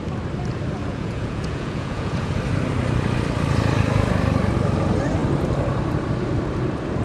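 Steady outdoor background noise of distant traffic and indistinct voices, swelling a little around the middle.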